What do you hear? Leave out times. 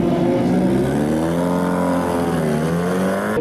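Several old bilcross cars racing at high revs, their engines sounding together. The pitches rise and fall through gear changes.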